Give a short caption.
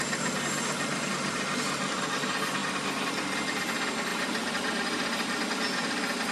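Metal lathe running steadily, turning down the weld build-up on an electric motor shaft with a cutting tool; a continuous machine hum with a thin high whine from the cut.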